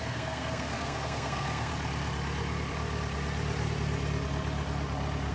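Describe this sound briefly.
Yamaha XJ6F Diversion's 600cc inline-four engine idling steadily.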